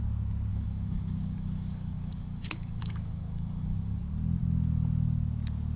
Sollefteå, Sverige - Throwing some stones in the river
On the World Listening Day of 2012 - 18th july 2012. From a soundwalk in Sollefteå, Sweden. Throwing some stones and sand in the river Ångermanland. Car passing by on the riverside road in Sollefteå. WLD